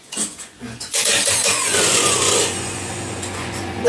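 Electric hand mixer switched on about a second in, after a few light knocks, its motor then running steadily as the beaters whisk eggs in a steel bowl.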